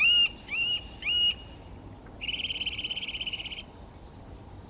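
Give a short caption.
Eurasian nuthatch calling. First comes a run of about seven loud, sharp notes, each rising and falling in pitch.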